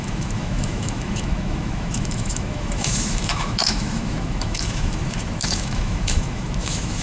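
Metal split ring and chain of a handmade keychain clinking as it is handled and set down on a wooden table: a few short clinks and taps, the sharpest about three and a half seconds in.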